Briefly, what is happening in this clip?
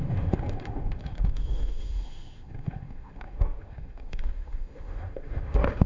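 Underwater sound of a scuba diver breathing on an open-circuit regulator: exhaled bubbles gurgling and rumbling in swells, with scattered sharp clicks.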